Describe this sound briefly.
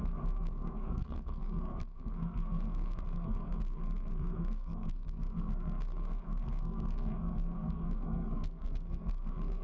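Steady motor hum with a rumble of wheels on concrete, from a small vehicle riding along a path at an even pace.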